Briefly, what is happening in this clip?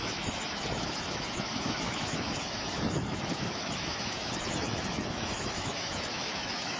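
Large waterfall pouring steadily: a constant, even rush of falling water and spray.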